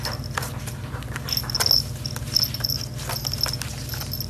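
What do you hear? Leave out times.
A kitten scrabbling in a woven basket while chasing its own tail: irregular scratchy clicks and rustles of claws and paws on the woven fibre, over a steady low hum.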